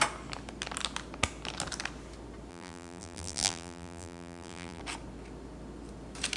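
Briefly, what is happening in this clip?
Parchment paper crinkling and rustling as it is handled, in three bursts of crackly noise.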